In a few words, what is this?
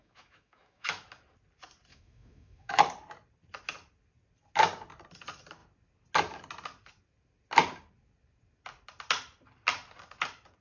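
stirring straw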